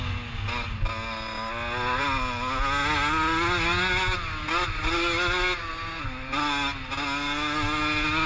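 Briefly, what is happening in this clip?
Kawasaki KX125 two-stroke single-cylinder engine being ridden hard, its pitch climbing and dropping again and again as the rider opens and closes the throttle through the gears.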